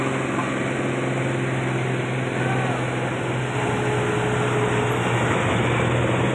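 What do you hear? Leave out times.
Heavy diesel trucks driving past in a line, their engines making a steady low drone over tyre and road noise.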